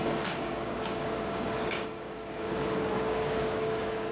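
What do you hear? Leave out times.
Compressed air hissing steadily from a blow-gun nozzle on an air hose, blowing out the cavities of a rubber mold plate.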